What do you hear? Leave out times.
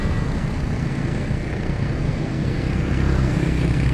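An engine running steadily amid street noise.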